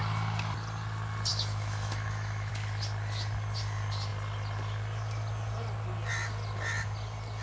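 Birds calling outdoors: short calls scattered through, with two fuller calls about five and a half and six and a half seconds in, over a steady low hum.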